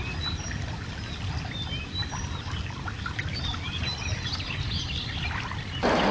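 Songbirds chirping faintly over a low background rumble. About six seconds in, a louder steady rush of river water takes over.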